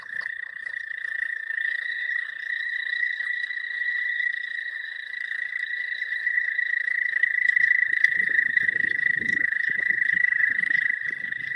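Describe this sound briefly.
A chorus of toads, which the uploader suspects are American toads, giving long, steady, high trills. Several toads overlap at slightly different pitches.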